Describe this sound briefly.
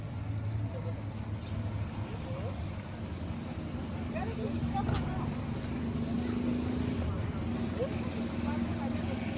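A motor vehicle's engine running close by.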